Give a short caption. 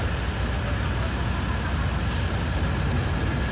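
Steady low rumble with a faint hiss, even throughout and with no distinct events, like outdoor motor noise.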